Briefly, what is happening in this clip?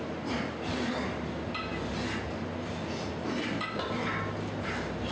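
Kettlebells clinking and knocking as several people clean and press them in pairs.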